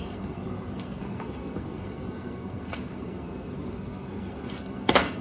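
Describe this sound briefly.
A knife tapping and cutting on a plastic cutting board and wet squelches of raw squid being handled, with a few sharper knocks.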